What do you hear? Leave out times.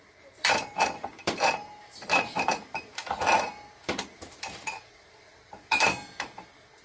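Metallic clicks and clinks from handling a Ryobi 18V ONE+ HP brushless circular saw, its spring-loaded lower blade guard being pushed back and let go around the freshly fitted blade. The strikes come in an irregular string, several leaving a short metallic ring.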